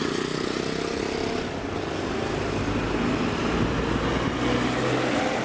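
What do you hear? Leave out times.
Bus engines running as buses drive past in street traffic, with the engine pitch shifting as they move off.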